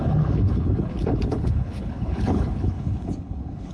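Wind buffeting the microphone with a low rumble that slowly eases, with a few sharp clicks or knocks.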